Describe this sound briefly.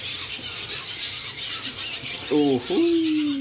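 A box of hand-fed nestling songbirds begging: a dense, shrill chorus of rapid high-pitched cheeps.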